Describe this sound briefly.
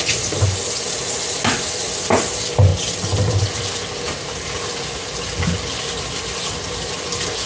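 Kitchen tap running steadily into a sink.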